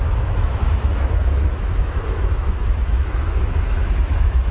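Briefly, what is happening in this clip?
Airbus A350-941's Rolls-Royce Trent XWB turbofan engines at takeoff thrust: a loud, steady jet roar with a deep rumble as the airliner rolls, lifts off and climbs.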